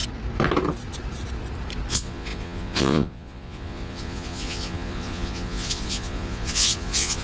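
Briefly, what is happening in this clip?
Pliers cracking apart the plastic housings of microwave parts such as a turntable motor, with small metal and plastic pieces dropping and clinking on a metal workbench. Irregular sharp clicks and clinks.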